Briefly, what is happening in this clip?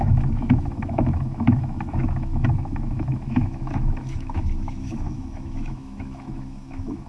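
Water slapping and sloshing against a kayak's hull at sea.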